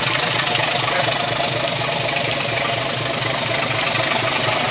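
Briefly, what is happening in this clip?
ZSSK Cargo class 751 diesel locomotive's six-cylinder diesel engine pulsing under load as it hauls a freight train closer, growing steadily louder. A thin high whistle rises slowly in pitch over it.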